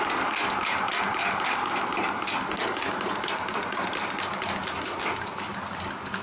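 Hand trigger spray bottle squeezed over and over, spraying heat-absorbing gel onto sheet metal: a quick run of short spritzes and trigger clicks.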